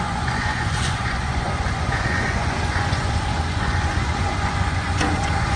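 Tractor engine running steadily at low speed, driving a tractor-mounted grape-spreading machine, with a thin steady whine over the rumble. Two faint clicks come about a second in and near the end.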